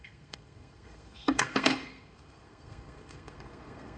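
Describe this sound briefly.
Scissors cutting a slit into a sheet of filter material: a few light clicks of the blades.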